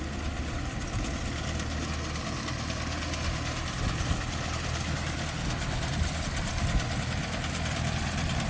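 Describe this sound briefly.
Tractor's diesel engine running as it drives a front-mounted reaper through standing wheat, getting louder as it approaches.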